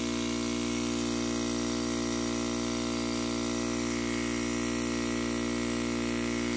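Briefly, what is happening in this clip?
Craftsman air compressor's electric motor and piston pump running steadily with a loud, even hum, building pressure in the tank.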